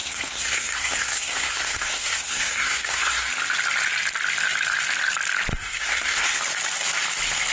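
Fish slices shallow-frying in hot oil in a non-stick pan, a steady sizzle, as a slotted spatula works under them to turn them. A sharp knock a little before five and a half seconds in is the loudest moment.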